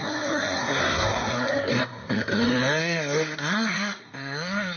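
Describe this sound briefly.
Motocross dirt bike engine revving as it is ridden hard around a dirt track.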